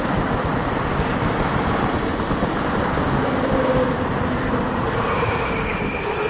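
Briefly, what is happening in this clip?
Onboard an electric go-kart at speed: the motor's whine rises and falls as the driver accelerates and lifts through the corners, over a steady rumble of the kart running on the track. A few brief high squeaks come through now and then.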